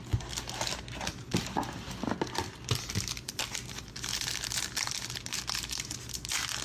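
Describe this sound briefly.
A foil wrapper on a pack of 1992 Pro Set football cards crinkling and tearing as it is pulled from the box and ripped open by hand.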